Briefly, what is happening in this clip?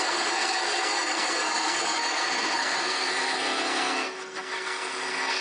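Shop-made 8 mm beading and parting tool cutting a wooden tenon down to one-inch diameter on a spinning lathe.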